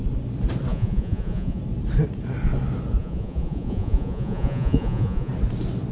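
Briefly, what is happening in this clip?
Low rumble and irregular bumps from a chest-mounted GoPro Hero 6 carried at a walk, over a steady low store hum.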